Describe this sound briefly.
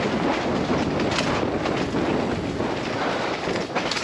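Wind buffeting the microphone over the rumble of knobby tyres on a dirt trail strewn with dry leaves as an enduro mountain bike is ridden fast downhill. The bike rattles over the rough ground.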